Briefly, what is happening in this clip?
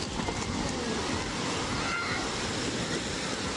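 Sea surf: a steady, loud rush of waves washing onto the shore.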